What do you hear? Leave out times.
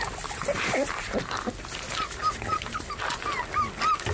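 Baekgu puppies eating dry kibble from a plastic bowl, with crunching and the clicking of kibble against the bowl.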